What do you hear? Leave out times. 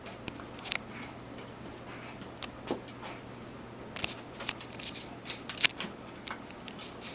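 Scattered sharp metallic clicks and ticks of hand tools working as porcupine quills are pulled from a dog's muzzle.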